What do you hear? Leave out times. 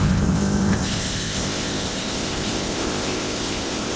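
Diesel pusher RV's engine running with its exhaust brake engaged: a loud, steady rushing air hiss, which the mechanic traces to air or exhaust leaking out past the brake when it closes.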